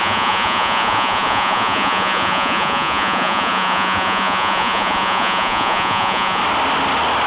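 Racing kart's engine running hard at speed on a dirt track, heard loud and steady from a camera mounted on the kart itself.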